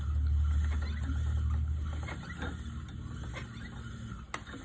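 Wooden treadle spinning wheel running: a low whirr from the turning wheel and flyer that eases off about two seconds in, with a light click roughly once a second as the wool winds onto the bobbin.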